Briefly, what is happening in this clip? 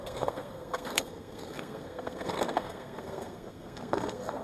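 Irregular sharp creaks and clicks over a steady, slightly wavering hum.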